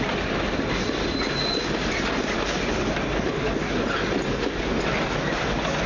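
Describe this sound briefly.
A British Rail Class 66 diesel-electric locomotive passes close by.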